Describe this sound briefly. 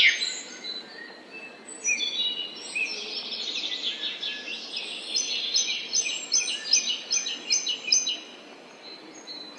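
Songbirds singing and chirping.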